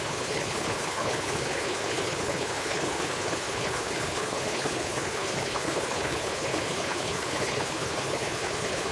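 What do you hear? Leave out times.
Small waterfall pouring over boulders into a rocky stream: a steady, even rush of splashing water.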